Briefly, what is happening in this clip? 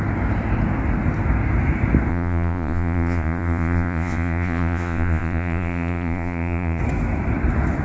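Steady rush of flowing river water, an unbroken noise heavy in deep rumble, with a few faint ticks on top.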